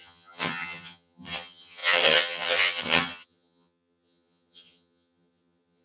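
Black plastic mandoline slicer being unfolded and stood on a wooden cutting board: a string of plastic clacks and rattles, loudest about one and a half to two and a half seconds in.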